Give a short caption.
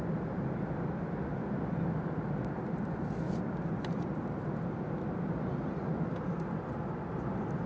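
Steady cabin noise of a jet airliner in flight at cruise height, heard from inside the cabin: an even, deep rush of engine and airflow noise that does not change.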